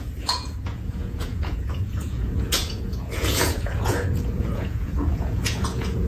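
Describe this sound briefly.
Eating sounds at a meal: spoons and chopsticks clicking against bowls and a metal tray, with mouth sounds of chewing and slurping food from a spoon, over a steady low hum.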